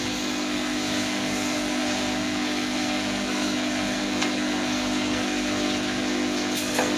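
Automatic servo-driven piston filling and capping line running: a steady machine hum over an even hiss, with a faint click or two near the end.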